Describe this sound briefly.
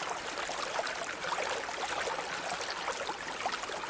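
Steady underwater-style water ambience: continuous flowing, bubbling water with a fine crackling texture and a faint low hum underneath.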